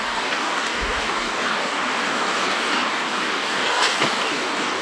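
Shallow brook running over rocks: a steady rushing and babbling of water through riffles.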